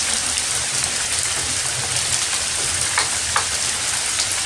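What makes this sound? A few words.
rain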